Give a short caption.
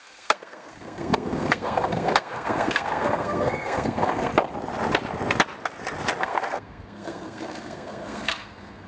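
Skateboard wheels rolling over concrete and paving, broken by several sharp clacks of the tail popping and the board landing, and by the board's trucks scraping along a stone ledge. The rolling stops and starts abruptly a few times.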